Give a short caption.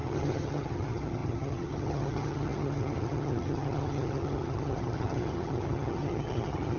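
Alsthom diesel-electric locomotive's engine running with a steady low hum as the train draws in to a stop.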